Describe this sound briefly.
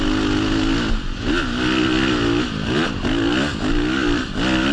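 Honda CRF450 dirt bike's single-cylinder four-stroke engine being ridden hard on sand, its pitch rising and falling again and again as the throttle is worked and gears change, with steady wind noise underneath.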